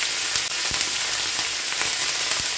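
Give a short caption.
Ginger-garlic paste sizzling steadily in hot oil and butter with cumin seeds on a tawa, with a few light clicks.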